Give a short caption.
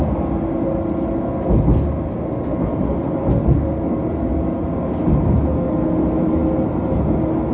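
Running sound inside an Alstom Citadis X05 low-floor tram under way.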